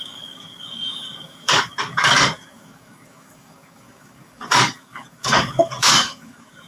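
Sharp knocks and bangs of things being handled at a cupboard: a cluster of three about one and a half to two and a half seconds in, and three more from about four and a half to six and a half seconds in.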